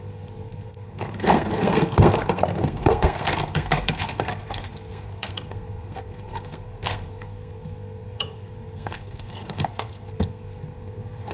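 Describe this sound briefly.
Irregular handling sounds of breakfast being prepared: short rustles, clicks and knocks with quiet gaps between them.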